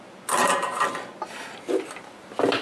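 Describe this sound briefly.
Handling noise of soldering work on a circuit board mounted on a metal chassis.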